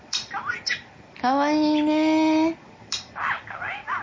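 Pet budgerigar vocalizing. A sharp click about a third of a second in and a few short chirps are followed by one long, flat-pitched, buzzy call held for over a second, like a talking budgie drawing out a mimicked vowel.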